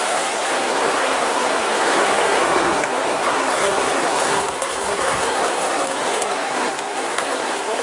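Steady rushing breath blown into a tinder bundle to bring a flint-and-steel ember up to flame; the bundle catches alight near the end.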